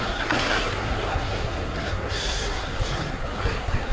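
Steady rush of a shallow river riffle running over rocks, with a low rumble underneath.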